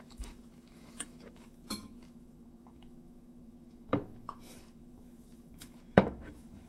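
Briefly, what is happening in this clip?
Eating at the table: quiet chewing and small clicks of chopsticks against a metal pot and plates.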